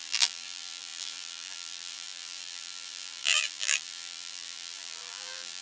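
Metal clinks of a wrench on the axle lock nut of a New Departure bicycle rear hub as the lock nut is loosened and taken off: a couple of sharp clicks about half a second in, then a quick cluster of clinks a little past the middle.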